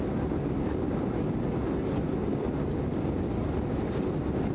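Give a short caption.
Cabin noise in a Swiss Airbus A320 climbing out after take-off: a loud, steady rumble of the jet engines and rushing air, deepest in the low range.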